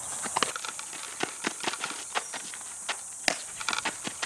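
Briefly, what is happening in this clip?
Quick footsteps scuffing on a dirt softball infield, with sharp pops of a softball meeting leather gloves as balls are fielded and thrown.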